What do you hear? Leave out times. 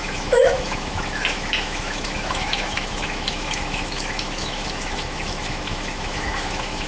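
Aquarium water bubbling and trickling steadily.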